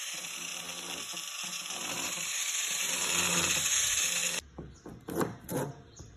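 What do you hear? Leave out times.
Handheld electric drill with a hole-saw core bit cutting holes through a plastic water tank wall. The motor whines.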